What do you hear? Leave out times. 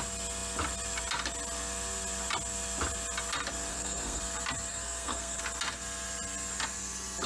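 Automatic needle seeder running over plug trays: a steady air hiss.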